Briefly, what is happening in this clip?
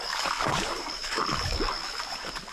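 Booted feet wading slowly through a shallow stream.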